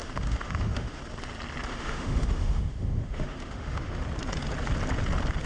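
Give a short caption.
Devinci Spartan carbon enduro mountain bike descending a dirt and gravel trail: tyres rolling over loose dirt and stones, with the bike rattling and clicking over bumps. Wind buffets the camera microphone with a steady low rumble.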